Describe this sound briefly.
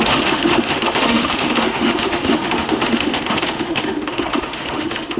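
Hailstones pelting a window pane, a dense patter of small sharp ticks on the glass.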